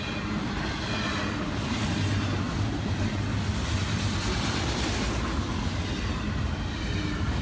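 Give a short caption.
Double-stack intermodal freight train's well cars rolling past at close range: a loud, steady noise of steel wheels on rail, with clicks repeating as the wheels cross rail joints.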